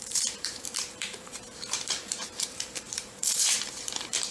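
Foil wrapper of a 1990-91 Upper Deck hockey card pack crinkling in the hands with a string of sharp crackles, then ripping as it is torn open, the loudest rips near the end.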